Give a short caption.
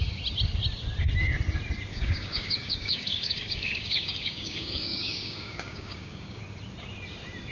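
Outdoor ambience of small birds chirping and trilling.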